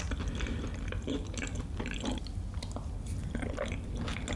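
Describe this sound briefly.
A person chewing raw beef tartare (yukhoe) with fresh greens, close to the microphone: a steady run of short, soft clicks from mouth and chewing.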